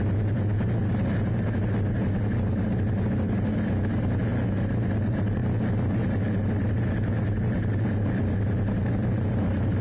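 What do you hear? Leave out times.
Motorcycle engine idling steadily with an even low hum, unchanged in level, while the rider gets ready to move off.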